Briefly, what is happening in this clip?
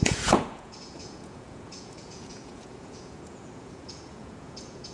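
Slingshot shot: a few dull low thumps.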